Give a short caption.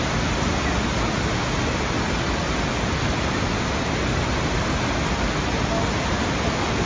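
The Rhine Falls: a broad river waterfall and its rapids, water rushing over rock in a loud, steady, unbroken roar.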